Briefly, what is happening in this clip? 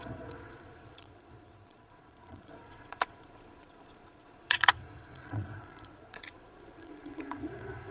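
Clicks, taps and light rattles of small plastic and metal parts of a diecast Ferrari 288 GTO model as it is taken apart by hand and the pieces are set down on a tabletop.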